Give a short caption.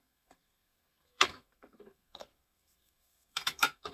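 Plastic makeup products being set down into a clear acrylic makeup organizer.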